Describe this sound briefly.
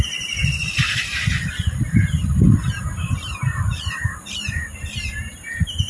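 Several birds in the lakeside trees calling, with many short chirps and runs of quick repeated high notes.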